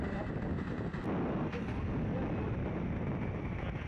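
Steady rumble of a moving road vehicle, with wind buffeting the microphone.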